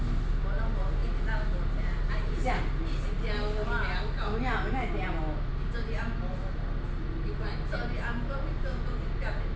Xindian Line (Taipei Metro), New Taipei City - Xindian Line
from Dapinglin to Xindian District Office, Zoom H4n+ Soundman OKM II